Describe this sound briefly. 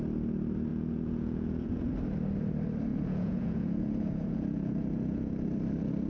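Briggs & Stratton LO206 single-cylinder four-stroke kart engine running hard at racing speed, heard close up from the kart itself.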